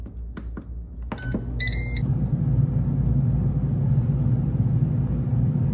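Ninja DualZone air fryer being started: a few clicks from its buttons and dial, a short beep about one and a half seconds in, then its fan running with a steady low hum.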